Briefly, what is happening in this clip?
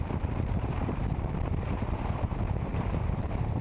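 Steady wind rush on the microphone mixed with a motorcycle's engine and tyre noise at highway cruising speed, heard from the bike itself; an even, unchanging noise heavy in the low end.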